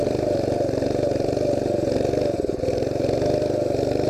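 Mini bike engine running steadily at speed, easing off briefly a little past halfway through.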